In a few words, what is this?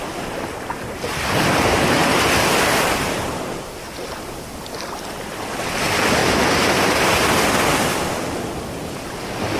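ocean waves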